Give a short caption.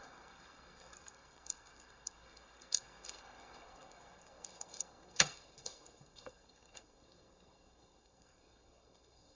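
Metal serving utensil clanking and scraping against the pot of a Ninja cooker as saucy pulled pork is dished out.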